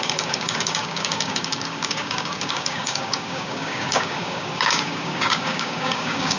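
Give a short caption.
Walnut slats of a folding shelf frame being handled and folded on their metal pivot screws: scattered, irregular sharp clicks and light knocks of wood and hardware.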